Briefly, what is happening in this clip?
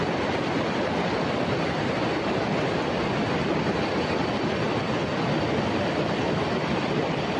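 Shallow river rushing over a rocky bed in rapids: a steady, even rush of water.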